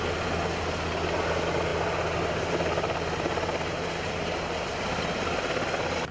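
Large helicopter in low flight overhead: a loud, steady rotor and engine noise with a low hum beneath it. It cuts off suddenly near the end.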